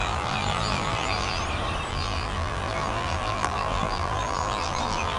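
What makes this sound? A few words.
birds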